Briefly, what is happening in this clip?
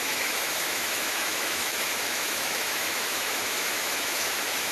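Steady rain falling, an even hiss that does not let up.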